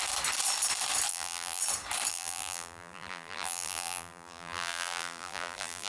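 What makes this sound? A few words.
coffee beans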